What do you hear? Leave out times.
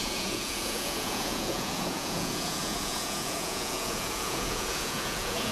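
London & South Western Railway S15 class steam locomotive No. 506 running light slowly past at close range, with a steady hiss of steam.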